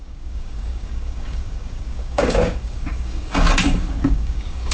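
Blender container and lid being handled: four short clunks and scrapes in the second half, over a low steady hum.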